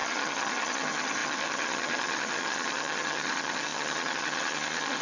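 Inline-four 3.0-litre carbureted marine engine idling steadily with its engine cover open. It is being run during winterizing to draw fuel stabilizer through the carburetor.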